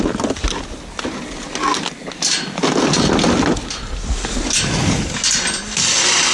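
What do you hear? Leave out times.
Highland cattle eating bread at a metal gate: irregular crunching, rustling and knocks, with wind rumbling on the microphone throughout.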